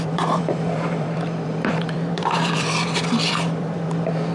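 Spatula scraping strawberry yogurt out of a plastic yogurt cup into a plastic mixing bowl: soft scrapes and rubs with a few light plastic clicks and taps, a sharper click about two seconds in. A faint steady low hum runs underneath.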